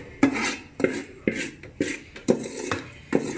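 A spoon knocking and scraping against a metal cooking pot while boiled spinach is scooped out, sharp clatters about twice a second.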